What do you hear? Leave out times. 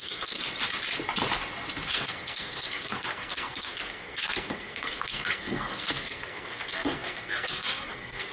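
A corgi and a cairn terrier play-fighting on a vinyl floor: a busy, irregular stream of quick scrabbles and clicks from paws and nails, with short dog growls and whines mixed in.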